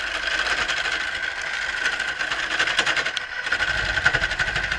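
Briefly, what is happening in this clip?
Craftsman wood lathe running while a carbide turning tool cuts a spinning wooden spindle: a steady whine with the hiss of the cut.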